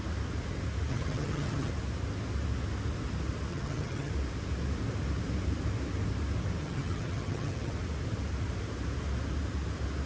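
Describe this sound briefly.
Steady background hiss with a strong low hum: the ambient noise of an indoor aquarium exhibit.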